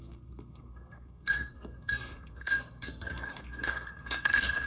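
A glass clinking in a run of sharp clinks beginning about one and a half seconds in, with a ringing tone that carries on between them.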